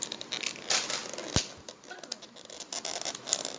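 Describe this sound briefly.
Fingers prying and scraping at the rim of a tight, airtight plastic takeaway container lid, with plastic crinkling and rustling and scattered clicks.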